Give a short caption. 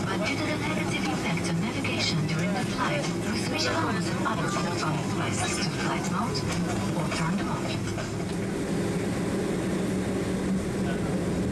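Cabin noise of a Boeing 767-300 taxiing, heard from inside the cabin: the engines at idle give a steady low drone, with the even rush and rumble of the aircraft rolling over wet pavement.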